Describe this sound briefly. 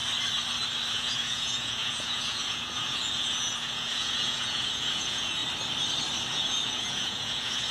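A large flock of birds perched in bare trees, many calls overlapping into one dense, continuous din.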